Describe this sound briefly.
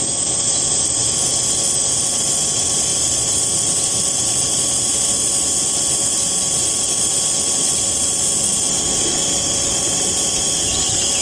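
A steady chorus of insects trilling: a dense high-pitched buzz that never breaks or changes, with fainter steady tones beneath it.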